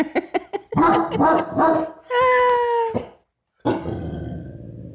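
Great Dane puppy barking at her reflection in glass: a quick series of short barks, then one long, drawn-out howling bark, followed by a noisy rush of movement that fades.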